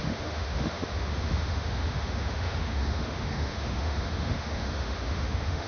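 Steady rush of wind and the ferry's churning wake, over a deep rumble.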